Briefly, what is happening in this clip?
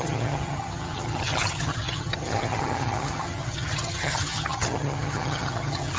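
Hands crumbling a sand-cement chunk into water in a plastic tub: continuous gritty crunching with many small cracks, mixed with wet sloshing and trickling as the soaked grit is mashed into a wet paste.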